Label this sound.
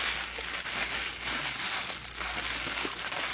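bubble wrap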